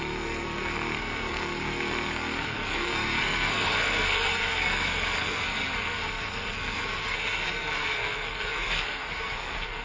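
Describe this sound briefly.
ATV engine running as it rides along a gravel road, with the rush of motion and loose gravel under the tyres.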